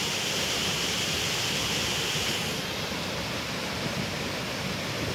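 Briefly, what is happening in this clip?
Water pouring through open canal sluice gates into a churning pool of white water.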